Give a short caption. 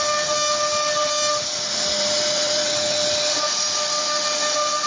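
CNC router spindle running with a steady high whine while its cutter carves into a wooden door panel, over a hissing cutting noise.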